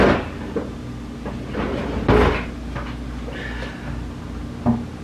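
Kitchen cupboard door being opened and shut: a knock at the start, a loud bang about two seconds in, and a faint knock near the end.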